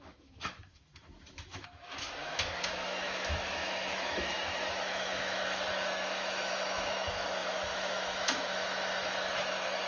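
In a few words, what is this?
hair dryer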